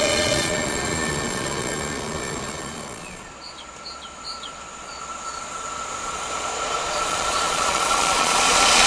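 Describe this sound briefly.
SNCF Z 58500 RER NG double-deck electric train running at the platform, with a steady whine in several tones over its running noise that shifts a few times.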